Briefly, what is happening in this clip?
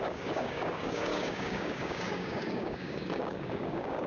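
Off-road vehicles, dune buggies and side-by-side UTVs, with their engines running as they drive across sand dunes.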